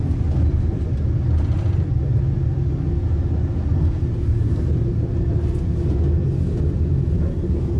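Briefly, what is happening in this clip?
Italo high-speed train running at speed, heard from inside its toilet compartment: a loud, steady, deep rumble of the train in motion.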